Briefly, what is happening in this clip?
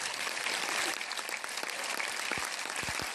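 Audience applauding, a dense patter of hand claps with a few close claps standing out.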